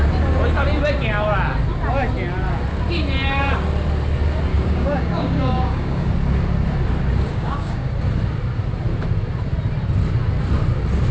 Walking in the traditional market
Sony PCM D50+ Soundman OKM II